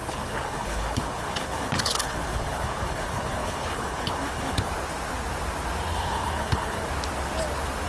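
Several sharp thuds of a football being kicked during play, the loudest about one and a half seconds in and smaller ones spread through the rest, over a steady open-air background hum.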